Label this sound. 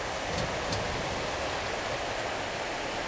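river water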